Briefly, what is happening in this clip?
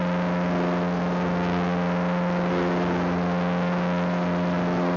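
A small plane's engine and propeller running steadily during the takeoff roll and climb-out, heard from inside the cabin as a loud, even drone with one strong low tone and its overtones.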